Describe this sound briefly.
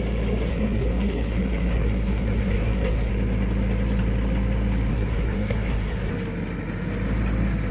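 Heavy diesel machinery engine running steadily, a low hum whose pitch wavers slightly.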